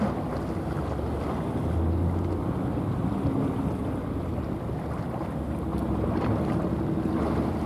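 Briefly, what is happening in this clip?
Steady low drone of a passing container ship, with wind on the microphone and the wash of water.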